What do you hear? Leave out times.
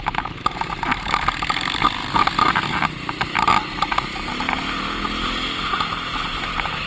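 KTM enduro dirt bike ridden over a rough trail, heard from its onboard camera: the engine running under throttle beneath constant clatter and knocks from the bike bouncing over the ground, with wind buffeting the microphone.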